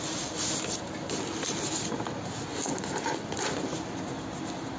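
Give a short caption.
Ballpoint pen writing on paper: faint, uneven scratching with small ticks as the strokes are made.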